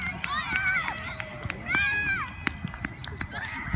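Several high-pitched voices shouting and cheering in drawn-out calls, with a few sharp hand claps scattered among them.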